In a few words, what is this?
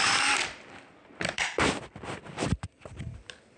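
drill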